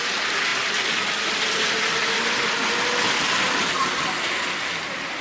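Busy village street ambience: a steady rushing hiss with murmured voices of passers-by, and a faint steady whine during the first few seconds.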